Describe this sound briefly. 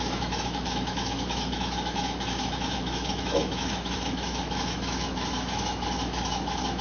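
Rapid, uneven clicking over a steady hum.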